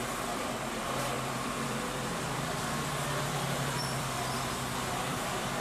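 Steady street ambience: an even hiss with a low, steady motor hum underneath and no distinct events.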